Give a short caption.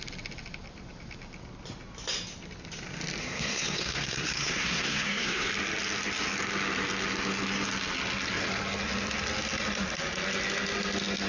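N scale Bachmann DDA40X locomotive chassis running under its own motor on 3D-printed replacement axle gears: a steady whir and hiss thick with fine clicking and rattle from the gears and wheels on the rails.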